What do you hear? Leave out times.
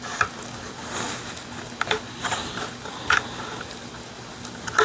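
Scattered sharp clicks and clacks from the parts of a partly disassembled Rossi Gallery .22 LR pump-action rifle being handled, as the bolt and action parts are shifted and fitted in the receiver; about eight clicks at irregular intervals.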